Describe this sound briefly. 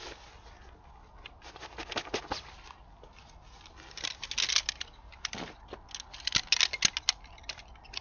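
Nylon stuff sack rustling and crinkling as a folding camp chair and its poles are pulled out and handled, with sharp clicks of the metal poles.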